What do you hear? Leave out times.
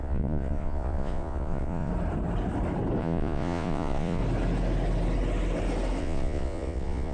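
Kalka–Shimla narrow-gauge toy train hauled by a diesel locomotive passing close alongside.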